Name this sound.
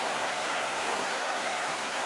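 boat wake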